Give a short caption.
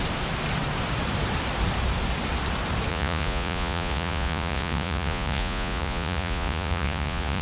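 Steady rain falling during a thunderstorm.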